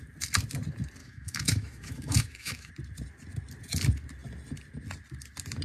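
Tape being peeled by hand off a USB cable taped to a wooden stick: a series of irregular crackling rips and handling clicks.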